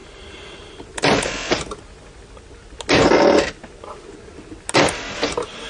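Cheap generic central-locking solenoids on the four doors of an ambulance camper's habitation box, worked by a remote key fob. They fire three times, about two seconds apart, locking and unlocking. Each time is a loud thunk lasting about half a second.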